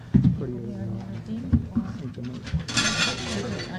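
Indistinct chatter of several people talking in a meeting room, with a short burst of noise, the loudest moment, about three seconds in.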